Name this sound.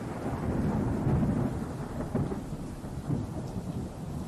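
thunder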